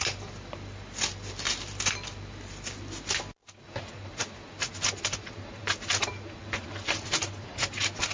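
Kitchen scissors snipping through a bundle of green onions, an irregular run of short, crisp cuts, one or two a second, with a brief break partway.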